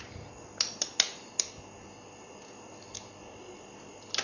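About half a dozen light, sharp taps and clicks, spaced irregularly, of eggshell and a metal spoon against a glass bowl as eggs are cracked into it.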